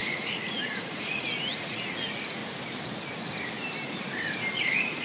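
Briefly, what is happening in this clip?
Nature ambience: crickets chirping in a steady, even pulse.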